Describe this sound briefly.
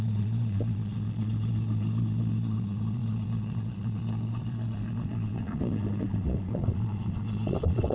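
Rice combine harvester's engine running steadily at a distance.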